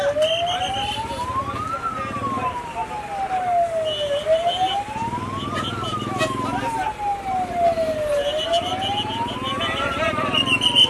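A siren wailing slowly up and down, about one rise and fall every four seconds, over the low running of a diesel engine and voices in a crowd. A few short high beeps come and go.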